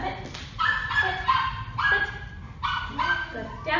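A Presa Canario giving a series of about five short, high-pitched whining yips.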